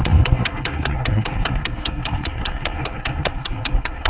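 A steady ticking, about five sharp clicks a second, over a low rumble from fireworks bursts that fades away.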